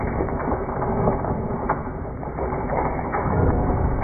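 Slowed-down, lowered-pitch sound of Zwartbles sheep trotting past over muddy ground: a dense run of irregular, drawn-out hoof knocks over a low rumble, underwater-sounding.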